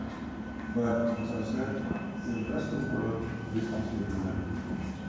Center for PostNatural History, Pittsburgh - Cold Coast Archive exhibit ambience
Sounds from audio and video installations from the Cold Coast Archive project, featuring the Svalbard global Seed Vault (with background Center ambience).
PA, USA